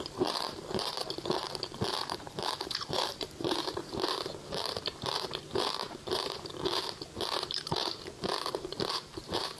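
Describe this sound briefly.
Crunching and chewing of frozen passion fruit ice, a slab of frozen pulp full of seeds, close to the microphone.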